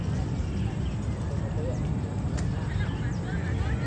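Wind buffeting the microphone: a steady, fluttering low rumble, with faint distant voices under it.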